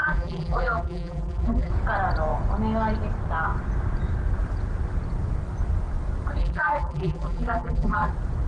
Yasu, Shiga Prefecture, Japan - Yasugawa Riverside Park
Traffic rumble, crows, kids playing in the distance, and an hourly public address message that asks people to obey park rules: no golf, RC cars or aircraft, fireworks, unleashed dogs, fires, littering, or other activities that may disturb people. The same recorded message dominates the sonic environment of the park (Japanese name: 野洲川立入河川公園).